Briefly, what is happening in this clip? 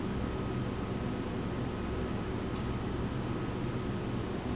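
Steady low machine hum of kitchen equipment.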